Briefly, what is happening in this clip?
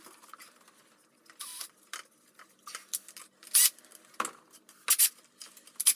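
Cordless drill driving screws into a wooden wall cleat in short bursts, among knocks and clicks of handling.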